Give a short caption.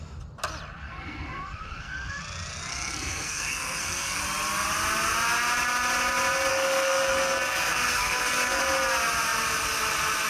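F09 Black Hawk RC helicopter's electric motor and rotor spooling up on the ground.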